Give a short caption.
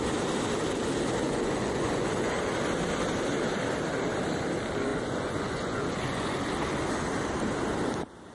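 Pacific surf breaking on the beach with wind on the microphone.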